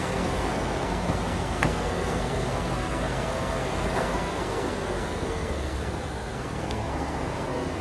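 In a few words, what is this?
vehicle engine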